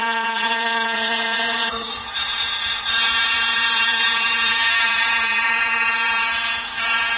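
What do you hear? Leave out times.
Hand router mounted on a lathe, its motor running at speed with a steady high-pitched whine while its cutter mills a slot in an aluminium part.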